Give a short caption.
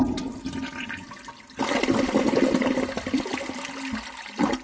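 Toilet flushing, recorded very close.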